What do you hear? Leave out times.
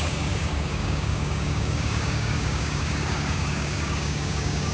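Steady urban background noise of city traffic: an even rumble with a low hum running through it.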